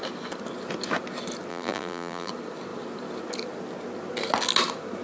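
A person chewing and biting into cold crab, close to the microphone: soft wet chewing and small clicks, then a few loud, sharp crunches about four and a half seconds in.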